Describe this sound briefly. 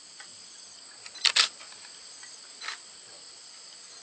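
Steady high-pitched insect chorus, crickets or cicadas.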